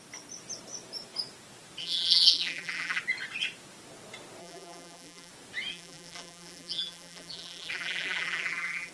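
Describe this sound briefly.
Canaries chirping and singing faintly in short, scattered phrases with pauses between them.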